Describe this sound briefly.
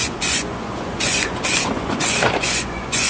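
Aerosol can of gold Plasti Dip rubber coating sprayed onto a wheel in quick passes.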